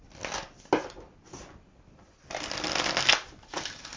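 Tarot deck being handled and shuffled: a few light taps of the cards, then, from about two and a half seconds in, a loud rapid crackling run of cards falling together for about a second as the deck is shuffled.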